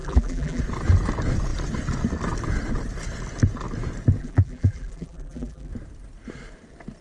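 Dirt bike coasting down a bumpy grass slope: irregular thuds and knocks from the suspension and wheels over the rough ground, with no steady engine sound.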